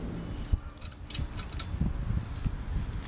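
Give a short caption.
Socket wrench turning the lug nuts off a car's steel wheel.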